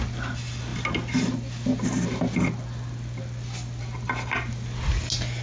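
Plastic Breyer model horses being shifted about on a shelf: scattered light clicks and short scrapes as the figures knock and slide against each other and the shelf, over a faint steady hum.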